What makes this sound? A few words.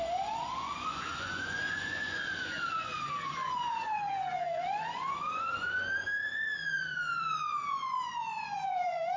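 fire engine siren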